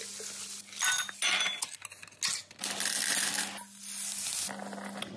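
Sausages sizzling in a non-stick frying pan, with several sharp clinks and knocks as they are turned, over a steady low hum.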